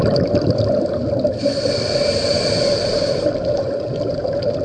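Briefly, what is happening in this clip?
Scuba diver breathing through a regulator underwater: a hiss on each inhale and a rumbling gush of exhaled bubbles, about four breaths in a slow, even cycle, over a steady hum.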